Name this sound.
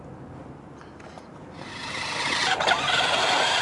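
toy car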